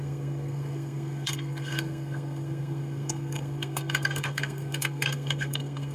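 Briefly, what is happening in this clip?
Plastic bags rustling, and plastic charger plug adapters clicking as they are set down on a table and fitted onto the power adapter, over a steady low hum.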